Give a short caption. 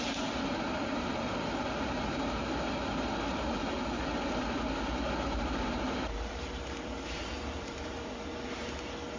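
TIG welding arc from a Taiwan Power TIG-200ADP inverter welder running on DC with pulse switched on, in 2T mode, over a steady mechanical hum.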